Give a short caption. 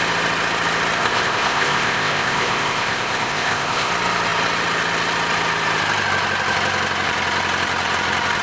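Military 4A032 four-cylinder air-cooled engine running steadily at idle.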